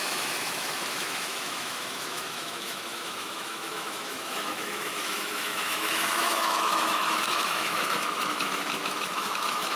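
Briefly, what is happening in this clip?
Model railway train running on the layout: the small electric motor of the locomotive hums and the wheels of its tank wagons run over the track.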